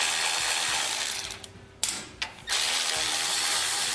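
Cordless electric ratchet with a 10 mm socket spinning off a small engine's carburetor mounting nuts. It runs steadily, stops about one and a half seconds in, gives two short blips, then runs steadily again from just under three seconds in.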